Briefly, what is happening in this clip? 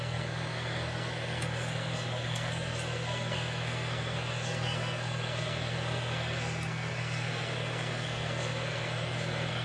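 A portable NOAA weather radio putting out steady static with a strong low hum, the broadcast not coming through clearly.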